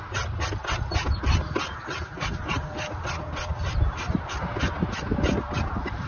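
Plastic fender liner and push-pin clips rubbing and scraping as they are worked back into place by hand at a wheel well. A fast, even ticking, about five a second, and a low rumble run underneath.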